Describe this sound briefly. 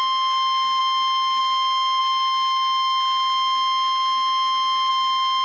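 NOAA Weather Radio warning alarm tone.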